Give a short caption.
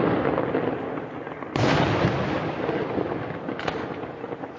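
Aerial fireworks shells bursting.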